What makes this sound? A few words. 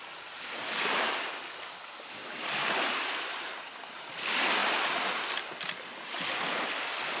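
waves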